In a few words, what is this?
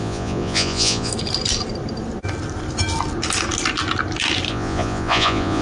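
toothbrush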